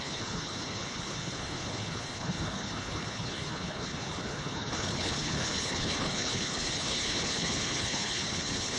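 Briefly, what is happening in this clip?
Steady outdoor ambient hiss with a few steady high-pitched bands.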